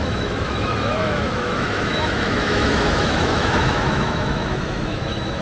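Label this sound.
amusement ride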